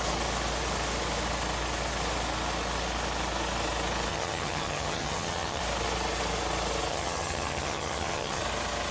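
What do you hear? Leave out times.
Whisper Wash Maxima surface cleaner running over concrete: its spinning spray bar blasts high-pressure water against the slab, a steady dense hiss. An engine runs steadily underneath.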